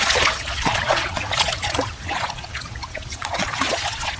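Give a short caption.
A dog splashing in a plastic paddling pool: pawing and sloshing the water in irregular bursts.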